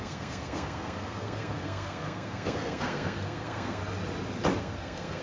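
Metal spatula scraping and knocking on a flat griddle plate as khanom Tokyo pancakes are rolled, over a steady background of street traffic noise. There are a few sharp knocks, the loudest about three-quarters of the way in.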